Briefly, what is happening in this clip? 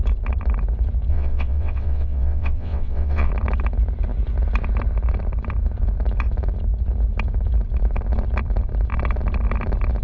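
Convertible car driving with the top down: steady wind buffeting on the microphone over the car's engine and road noise.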